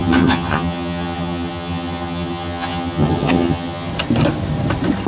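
Several sharp clicks and taps, a quick cluster in the first second and a few single ones later, over a steady low hum with a faint thin tone.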